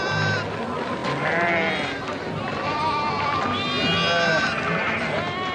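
A flock of sheep bleating, about five separate wavering bleats, one after another.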